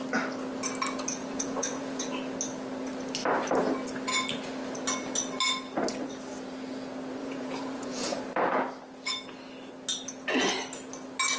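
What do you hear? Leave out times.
Metal forks and spoons clinking and scraping against ceramic plates and bowls as people eat, in irregular clinks through the whole stretch, over a steady low hum.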